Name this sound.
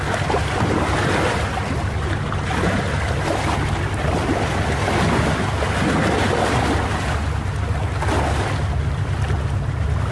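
rope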